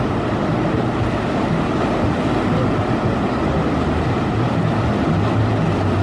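Water gushing steadily out of the waterslide flumes and splashing into the splash pool, a constant rushing noise.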